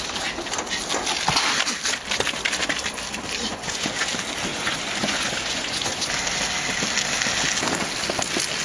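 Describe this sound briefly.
Running footsteps on asphalt and concrete with rustling and knocks of a handheld camera carried at a run, mixed with voices.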